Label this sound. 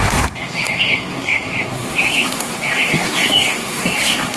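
birds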